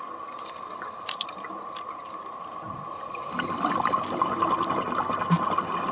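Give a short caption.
Scuba breathing underwater through a regulator.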